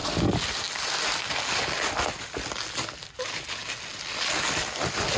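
Bubble wrap crinkling and crackling as it is handled and pulled off a packed item, with a brief lull about three seconds in.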